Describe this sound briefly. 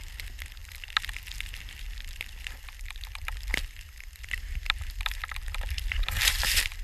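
Wind rumbling on the microphone of a pole-held camera while skiing through deep powder snow, with scattered crackles and ticks of snow and gear.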